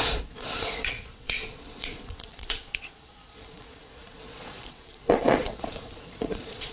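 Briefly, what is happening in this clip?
Metal spoon clinking and scraping against a stemmed glass dessert cup as a soft creamy fruit mixture is spooned in. Scattered light clinks.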